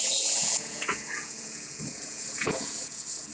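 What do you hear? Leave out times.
Excavator working, its engine and hydraulics running.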